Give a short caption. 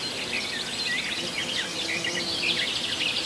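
A bumblebee buzzing as it forages in a peony flower, its hum wavering in pitch as it moves about.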